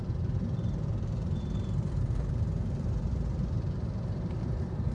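Maruti Vitara Brezza heard from inside the cabin as it pulls away from a stop, the engine working up through the revs under light throttle. It is a steady low engine drone mixed with tyre and road rumble.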